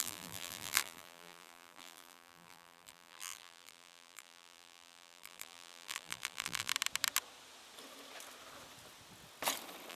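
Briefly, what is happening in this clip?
Mountain bike riding a dirt-jump trail.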